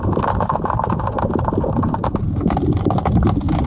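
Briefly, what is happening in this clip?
Underwater sound picked up by a GoPro camera lowered beneath a pier: a muffled wash of water full of a steady crackle of tiny clicks.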